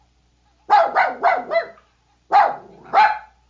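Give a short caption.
A dog barking over and over, short barks coming in quick runs of two to five with brief pauses between the runs.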